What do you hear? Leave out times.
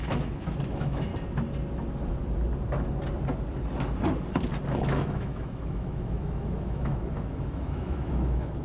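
Kobelco excavator's engine running steadily under working load while the bucket digs, with irregular scraping and knocking as the steel bucket strikes sand and rocks.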